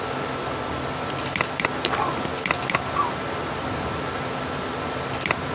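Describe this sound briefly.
Computer mouse button clicking.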